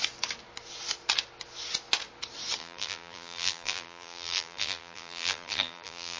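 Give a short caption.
Tarot cards being handled.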